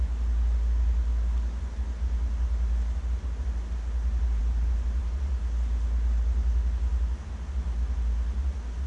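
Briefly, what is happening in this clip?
A steady deep rumble that swells and dips slightly, with little else heard above it.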